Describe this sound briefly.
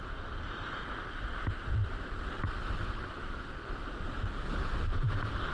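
Whitewater rapids rushing steadily around a kayak, heard from the boat itself, with irregular low thumps and splashes as paddle strokes and waves hit the hull and camera.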